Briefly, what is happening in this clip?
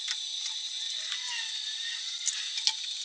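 Scattered light clicks and taps of steel plates and a clamp being handled and set in position on a steel table. A steady high-pitched hiss runs underneath.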